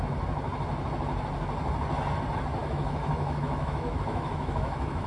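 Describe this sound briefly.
Steady running noise inside a moving passenger train: a low engine hum under the rumble of the wheels on the rails, unchanging throughout.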